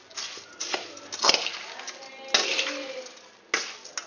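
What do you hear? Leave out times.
A metal spoon stirring and tossing dry puffed rice in a perforated stainless steel bowl: scraping and clinking against the steel.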